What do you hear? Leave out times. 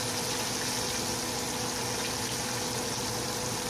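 Breaded pork chops frying in hot oil in a skillet: a steady, even sizzle of bubbling oil.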